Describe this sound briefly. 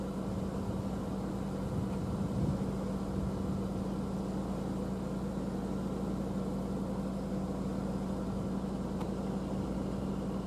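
Large wind turbine running, heard from near its base: a steady machine hum with one strong low droning tone and fainter higher tones above it.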